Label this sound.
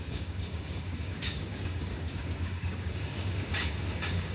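freight train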